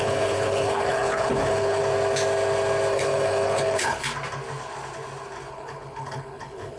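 Bench drill press motor running with a steady hum and whine while drilling. About four seconds in it is switched off with a click and the tone stops, leaving a fainter run-down. Near the end a rag rubs and knocks on the drill table as swarf is wiped off.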